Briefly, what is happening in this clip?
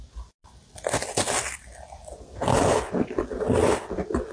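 Close-miked bites and crunching of a chocolate-coated digestive biscuit.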